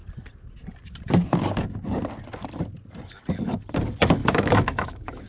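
Hooked tarpon thrashing at the surface beside a plastic kayak, splashing water and knocking against the hull in two bouts of about a second and a half each.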